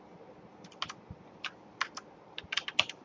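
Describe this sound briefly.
Computer keyboard being typed on.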